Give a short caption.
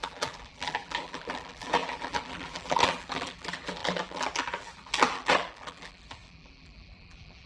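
A replacement saw chain being handled and taken out of its package.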